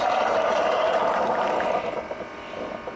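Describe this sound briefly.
Keurig single-cup coffee brewer pumping and dispensing coffee into a mug.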